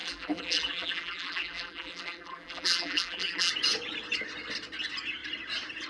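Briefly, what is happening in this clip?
A flock of budgerigars chattering all at once: a steady stream of overlapping squawks, chirps and warbles.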